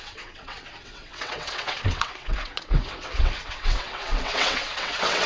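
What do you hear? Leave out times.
Groceries being unpacked and put away: packaging and shopping bags rustling, with items knocking and clattering as they are set down.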